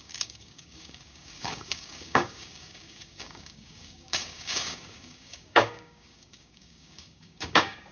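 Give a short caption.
Leaves rustling and twigs and branches snapping, with about ten sharp cracks at irregular intervals.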